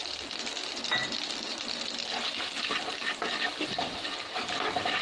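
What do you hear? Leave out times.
Finely chopped ginger and garlic frying in melted butter in a nonstick kadai, a steady sizzle, stirred with a wooden spatula.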